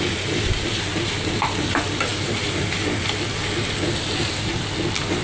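Chicken pieces in thick masala sizzling as they fry in a pan, stirred and tossed with a spatula, with a few short scraping ticks of the spatula against the pan about one and a half seconds in and near the end.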